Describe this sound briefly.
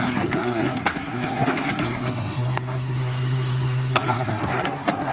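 Garbage truck at work.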